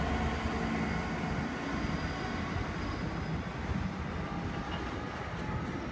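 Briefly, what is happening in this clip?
Freightliner Class 66 diesel locomotive 66553.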